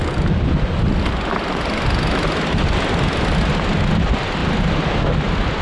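Gusty coastal wind buffeting the microphone: a low, uneven rumble of wind noise that rises and falls with the gusts.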